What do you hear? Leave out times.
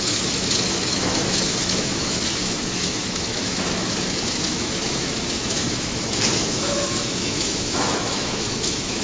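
Steady workshop noise around a beam welding machine.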